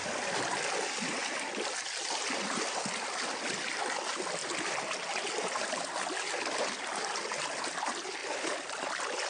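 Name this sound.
water splash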